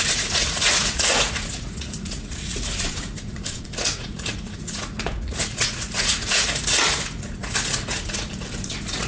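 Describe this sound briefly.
Foil trading-card packs crinkling and tearing as they are ripped open.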